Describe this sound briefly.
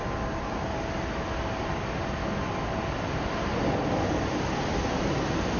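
Steelworks noise.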